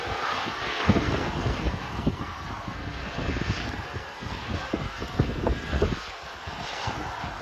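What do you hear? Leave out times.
Business jet's turbofan engines running as it rolls along the runway, a steady rushing whine that swells and eases. Gusty wind buffets the microphone throughout.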